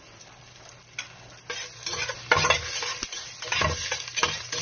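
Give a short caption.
Onions and garlic frying in hot oil in a stainless steel pot, sizzling, with a utensil scraping and clicking against the pot as they are stirred.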